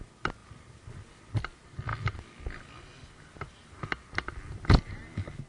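Irregular knocks, taps and rubbing from a helmet-mounted action camera being handled. The loudest knock comes about four and a half seconds in.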